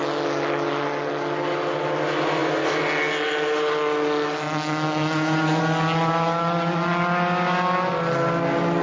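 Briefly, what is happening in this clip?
Engines of a pack of historic single-seater racing cars at full throttle, several engine notes overlapping, their revs climbing and dropping repeatedly as the cars accelerate past.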